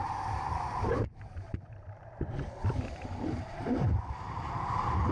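Wind buffeting the camera and water rushing under a kiteboard planing over chop: a loud steady hiss that drops away suddenly about a second in, followed by low thumps and gurgles as the board slaps the water, then builds back.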